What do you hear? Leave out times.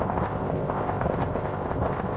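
Steady low rumble of a vehicle driving on the open road: engine and tyre noise without change.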